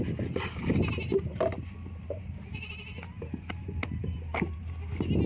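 Sharp knocks and slaps of a brick mould and wet clay worked on the ground, the loudest about a second in. A goat bleats twice in the background, about half a second in and again about halfway through.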